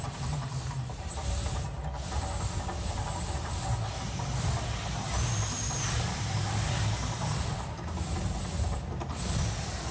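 Mirage Volcano eruption show: a loud, steady deep rumble of recorded volcanic eruption sound from the show's sound system, mixed with the hissing rush of the gas flame jets firing.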